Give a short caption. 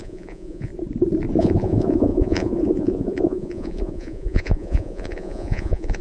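Underwater sound of a scuba diver's regulator breathing.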